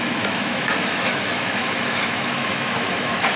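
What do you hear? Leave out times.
A Shih Tzu licking and nosing a small plastic cream cheese tub across a tile floor: scattered sharp clicks and knocks.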